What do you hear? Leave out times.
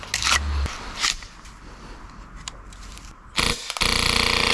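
A hose-fed airsoft pistol firing.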